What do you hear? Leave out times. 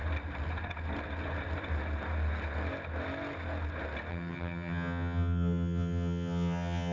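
Off-road race vehicle engines running hard.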